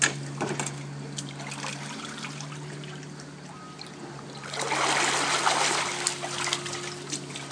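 Pool water sloshing and splashing as a child moves and swims through it, with a louder stretch of splashing about four and a half seconds in.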